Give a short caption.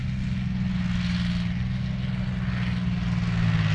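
BMP-1 infantry fighting vehicle's UTD-20 six-cylinder diesel engine running under load as the tracked vehicle drives over sand, growing louder as it comes closer.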